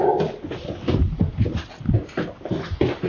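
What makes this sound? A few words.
dog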